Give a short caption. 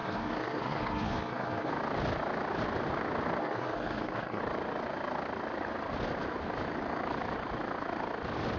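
MBB Bo-105LS twin-turbine helicopter lifting off and climbing away: rotor noise over a thin, high turbine whine. It fades slowly.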